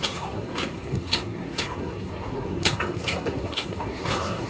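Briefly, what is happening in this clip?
Close-miked eating sounds: faint, irregular wet clicks and smacks from chewing a mouthful of hilsa in mustard sauce with rice, with fingers working the sauced rice and fish.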